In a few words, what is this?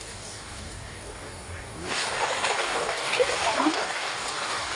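stream water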